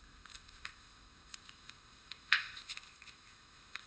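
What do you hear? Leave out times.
Plastic lipstick case handled in the fingers.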